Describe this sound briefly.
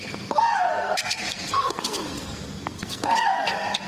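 Tennis rally.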